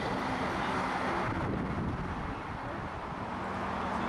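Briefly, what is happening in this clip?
Comeng suburban electric trains.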